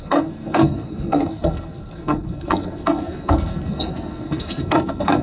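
Conventional fishing reel being cranked against a fish, a repeated clicking and knocking about twice a second.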